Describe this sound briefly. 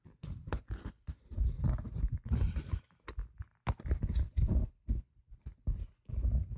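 Close, irregular rubbing, bumping and knocking right against the phone's microphone, in uneven bursts, as wiring is pushed and tucked into the car's rear-seat trim and upholstery by hand.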